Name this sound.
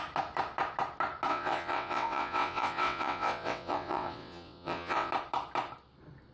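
wooden spoon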